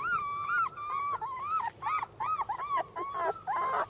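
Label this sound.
puppy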